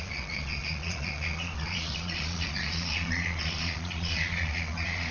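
Birds chirping: a quick, regular run of short chirps that turns more irregular over the second half, over a steady low hum.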